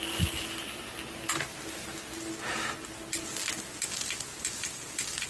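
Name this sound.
keyboard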